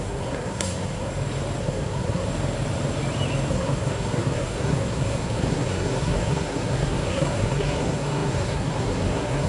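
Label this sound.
vehicle engine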